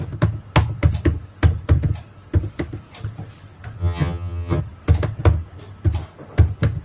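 Typing on a computer keyboard: uneven keystrokes at about four a second with short gaps between runs.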